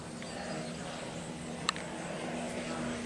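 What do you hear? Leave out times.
Open-air ambience with a steady high-pitched insect buzz.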